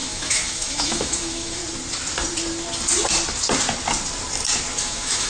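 Scissors snipping and crunching through the fur and fabric of a robotic plush toy cat, a few sharp snips with the loudest near the middle and about four and a half seconds in.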